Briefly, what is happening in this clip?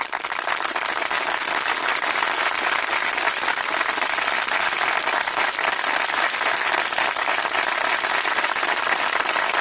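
Audience applause: dense, steady clapping from many hands that starts abruptly and cuts off suddenly.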